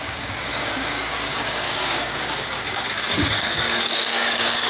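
A plugged-in homemade contraption machine running with a steady mechanical whir; it grows louder about three and a half seconds in, where a steady low hum joins it.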